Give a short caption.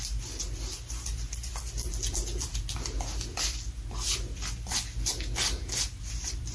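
Metal palette knife stirring and spreading a thick mound of acrylic paint, making quick irregular wet, sticky clicks.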